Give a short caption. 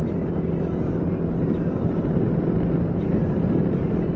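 Kawasaki KLR 650's single-cylinder engine running steadily at cruising speed, mixed with the rush of wind and road noise while riding.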